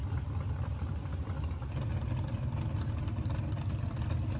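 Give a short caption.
Drag-race engines rumbling at idle.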